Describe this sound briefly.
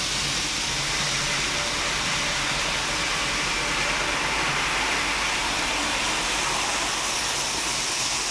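N gauge model freight train running on the track layout: a steady, even rolling hiss of its wheels on the rails and its running gear, with the train set at a fairly high speed.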